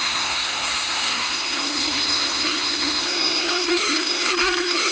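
Cordless drill running steadily, spinning a saw-handle nut against wet 1200-grit sandpaper held in the hand to polish it. The motor whine steps up in pitch twice, about one and a half seconds in and again past three seconds.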